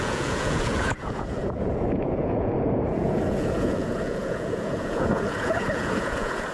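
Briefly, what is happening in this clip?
Rushing, churning water of a rafting water slide, splashing against and around an inflatable raft as it runs down the channel, with water and air buffeting the microphone.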